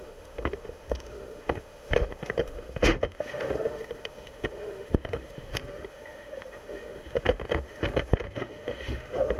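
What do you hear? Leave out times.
Muffled underwater noise picked up by a submerged camera: water rushing and bubbling around the housing, with irregular knocks and clicks throughout.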